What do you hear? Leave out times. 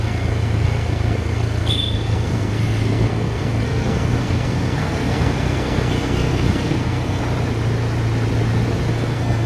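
Motorcycle engine running steadily while riding along a forest road, with a low steady hum.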